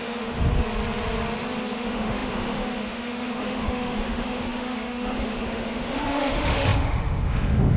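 Small folding quadcopter drone's propellers whining steadily while it hovers close by. Their pitch rises about six seconds in as the drone speeds up. Near the end the whine fades and a low rumble of wind takes over.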